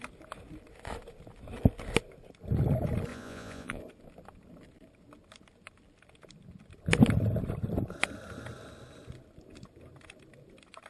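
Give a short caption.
A scuba diver breathing through a regulator underwater.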